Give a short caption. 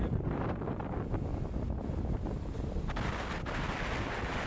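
Wind rushing over the microphone of a moving motorbike or scooter, a steady noise with road and traffic sound underneath.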